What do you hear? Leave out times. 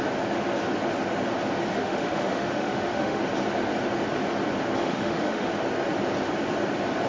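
Steady, unchanging mechanical hum with hiss, without any change in level.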